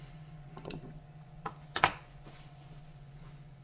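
A few light metallic clinks of small metal parts being handled, the sharpest a little after one and a half seconds in, over a steady low hum.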